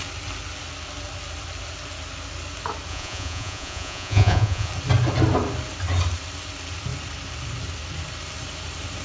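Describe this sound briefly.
Beef and green beans sizzling in a metal pot, stirred with a wooden spatula.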